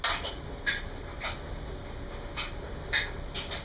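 Small metal wires and clips hanging from a mask clicking and ticking lightly as the wearer moves. There is a sharper click about a third of a second in and a few smaller ones scattered after it.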